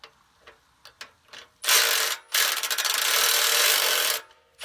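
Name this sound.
impact driver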